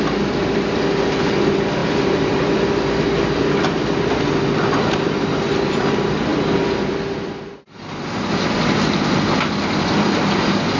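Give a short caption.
Diesel engines of a Doppstadt DW-3060 Büffel slow-speed shredder and a Hitachi Zaxis 250 tracked excavator running steadily under load as tree stumps are fed in and broken up, with scattered knocks and cracks.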